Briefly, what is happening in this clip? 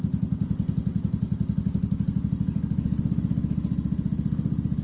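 Yamaha NVX scooter's single-cylinder engine idling through an R9 racing slip-on exhaust, a very open, free-flowing pipe, as a fast, even low pulsing.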